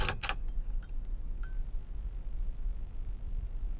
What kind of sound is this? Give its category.
Sound effects > Objects / House appliances